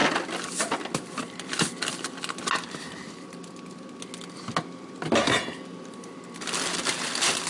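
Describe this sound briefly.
Rummaging among food containers in a kitchen cabinet: cans and boxes knocked and shifted, with sharp clicks and bumps and stretches of packaging crinkling.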